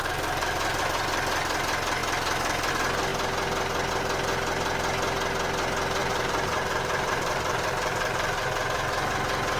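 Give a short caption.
Inboard diesel engine of a Yamaha DY29 boat idling steadily, heard from the open engine bay.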